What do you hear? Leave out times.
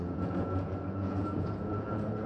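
A 1915 Ringhoffer tram from Prague running, heard from inside the car.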